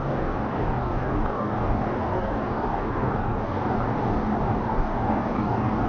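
Steady city background hum of distant road traffic, with no single event standing out.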